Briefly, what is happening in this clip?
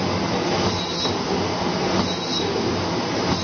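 Metal shaper cutting steel with a single-point tool, the ram stroking back and forth with a steady mechanical run underneath.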